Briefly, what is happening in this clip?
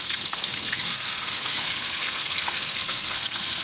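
Whole round scad (galunggong) frying in hot oil in a wok.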